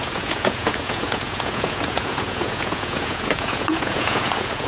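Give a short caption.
Wet clay-mud being pressed, patted and smoothed by hand onto a mud stove: scattered soft wet slaps and squelches over a steady hiss.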